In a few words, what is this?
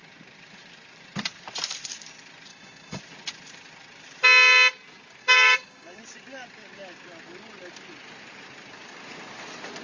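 car horn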